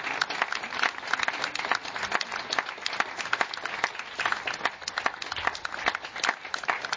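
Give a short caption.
Audience applauding.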